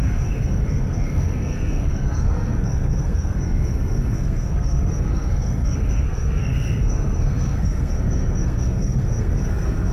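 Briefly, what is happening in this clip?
Insects chirring in a fast, even, high-pitched pulse, over a steady low rumble of outdoor background noise.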